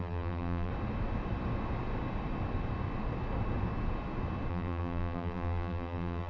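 Inside the car of a JR East E531 series electric train at speed: a steady rumble of wheels on the rails, with a faint steady whine above it.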